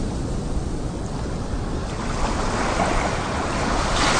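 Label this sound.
ocean waves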